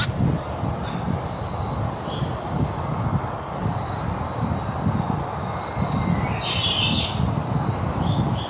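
A high, even chirp repeating about twice a second, with a short, different call about six and a half seconds in, over an irregular low rumbling.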